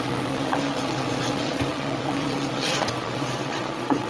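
Broad chisel tip of an alcohol-based sketching marker drawing letters on a ceramic tile: faint scratching strokes, with a couple of light ticks as the tip meets the tile.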